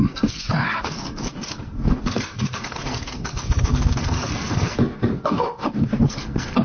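Loud, rapid mouth-made noises in the manner of beatboxing, with a steady breathy hiss from about two to four and a half seconds in.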